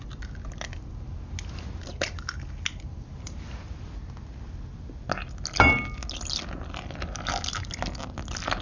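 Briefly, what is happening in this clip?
Eggs cracked on the rim of a glass mixing bowl.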